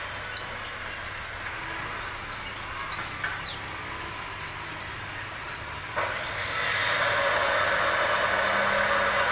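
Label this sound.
hiss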